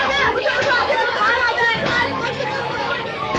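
Many children's high voices shouting and calling over one another in a continuous babble during a game of football.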